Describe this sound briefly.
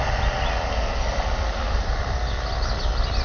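Steady outdoor ambience by a river: a low rumble with an even haze of running water, and faint short high chirps scattered through.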